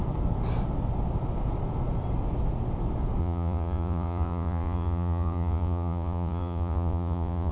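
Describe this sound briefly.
Steady low outdoor rumble.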